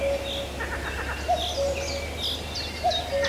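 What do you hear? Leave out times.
Outdoor birdsong.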